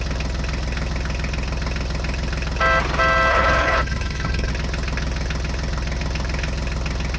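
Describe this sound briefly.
Tractor engine running steadily at idle.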